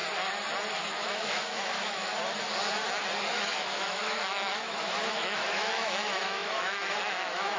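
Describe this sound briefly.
Several motocross motorcycle engines running hard at once, their pitch rising and falling constantly as the riders rev up and shut off.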